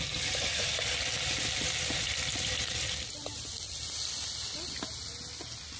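Masala-coated salmon pieces sizzling in hot oil in a frying pan as more pieces are laid in, with a steady hiss and a few light clicks.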